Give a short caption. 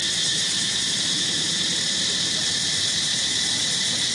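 Steady chorus of insects, a continuous high-pitched drone that holds without a break.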